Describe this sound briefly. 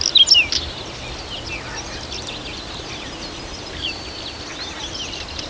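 Whinchat singing: short, quick phrases of high chirps and brief gliding whistles.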